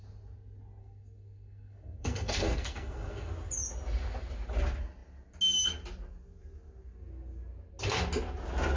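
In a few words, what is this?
elevator door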